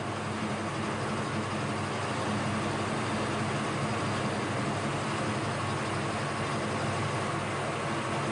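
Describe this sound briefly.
Small metal-turning lathe running steadily, with its cutting tool set against the turning workpiece.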